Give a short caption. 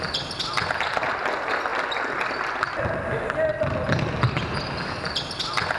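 Indoor basketball game in play: a basketball bouncing on the sports-hall floor, mixed with players' shouts and calls on court.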